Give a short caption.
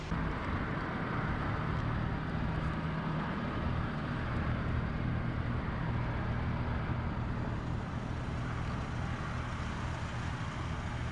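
A car engine running slowly and tyres rolling over asphalt.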